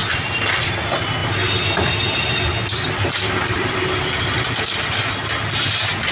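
A plastic packet of samosa strips being handled: scattered crinkles and light taps over a steady low hum.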